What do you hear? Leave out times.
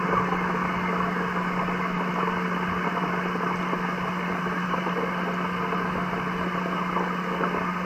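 Steady low hum under a muffled wash of noise, heard underwater in a pond.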